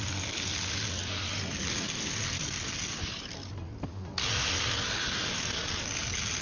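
Angle grinder with a masonry blade cutting through a concrete retaining-wall block, a steady grinding noise. About three and a half seconds in it briefly drops away, then comes back at full level as the cutting resumes.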